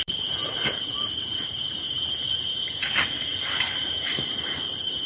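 Night insects trilling steadily and faintly, with a few soft knocks scattered through.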